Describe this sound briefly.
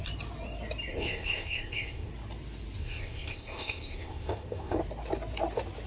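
Stainless-steel wire whisk beating thick batter in a bowl.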